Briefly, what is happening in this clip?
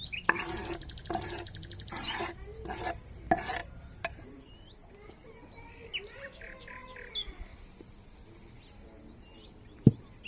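Kitchen knife scraping and tapping chopped nettle leaves off a wooden cutting board into a cooking pot.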